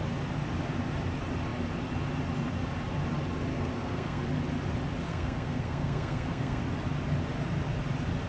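A steady mechanical hum with a constant low drone and an even rushing noise, unchanging throughout.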